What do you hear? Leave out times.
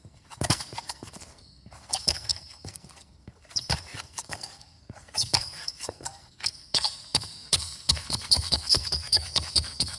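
Li-Ning Way of Wade 11 basketball shoes with GCU rubber outsoles stepping and squeaking on a hardwood court, the squeaks loud and sharp, a sign of the rubber's crisp grip on wood. A few separate steps and squeaks come first.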